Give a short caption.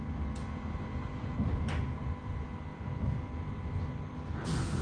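Class 323 electric multiple unit running, heard from inside the carriage: a steady low rumble with a faint steady whine and a few sharp clicks.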